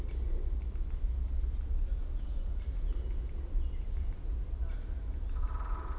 Morasko nature reserve, beaver pond - woodpeckers and others
(binaural) a warm, sunny day in the forest. even though it's february many birds are active. beak knocking of the woodpeckers spreads around the forest.
Poznań, Poland, 13 February 2015, 14:00